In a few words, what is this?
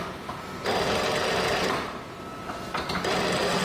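sewing machine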